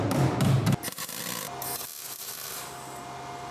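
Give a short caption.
Hammer bashing the thin body steel of a Toyota Chaser.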